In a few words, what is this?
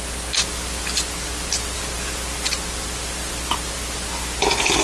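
drinking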